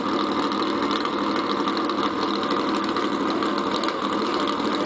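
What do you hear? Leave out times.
Race car engine idling steadily at the starting line, with small drifts in revs.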